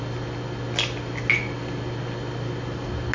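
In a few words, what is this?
food preparation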